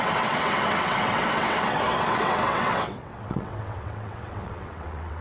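Handheld gas torch flame hissing steadily as it heats an aluminum tank for aluminum brazing, then stopping suddenly about two and a half seconds in as the heat is taken off so the brazing rod can be worked into the puddle. A single short click follows about half a second later.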